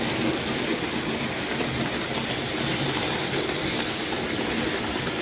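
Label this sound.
model train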